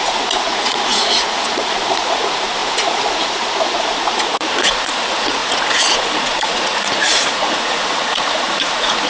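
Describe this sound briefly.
Crisp crunches and clicks of raw guava being bitten and chewed, coming irregularly, over a steady rushing background.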